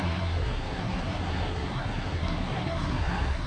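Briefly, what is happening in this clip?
Semi-truck's diesel engine running steadily, heard from inside the cab as a low rumble while the truck moves slowly.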